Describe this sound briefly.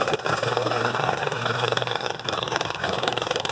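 Scroll saw running steadily with a No. 7 Pegasus modified-geometry blade, cutting a bevelled ring out of a wooden disc with the table tilted to 22 degrees.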